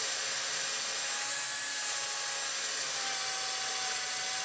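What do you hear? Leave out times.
Cordless drill: a short blip of the trigger.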